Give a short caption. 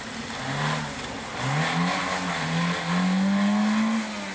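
Suzuki hatchback slalom car's engine revving hard and dropping off again and again as the car accelerates and brakes through tight tyre-stack gates.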